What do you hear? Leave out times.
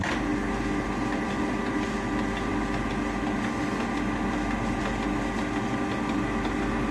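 Canon MP287 inkjet printer starting a print job.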